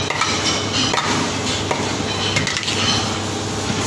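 Metal spatula scraping and clattering against a wok while stir-frying noodles, with repeated short clicks and scrapes over a steady hiss.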